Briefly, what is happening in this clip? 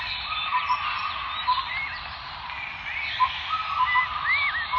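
A dense, continuous chorus of many overlapping chirps and short calls from a crowd of small animals calling together.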